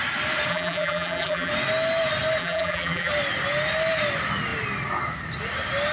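Multipro ESP-800JY electric paint spray gun running while thinner is sprayed through it to flush paint out of the nozzle. A steady motor whine with spray hiss; the whine's pitch wavers up and down and dips briefly about five seconds in, then picks up again.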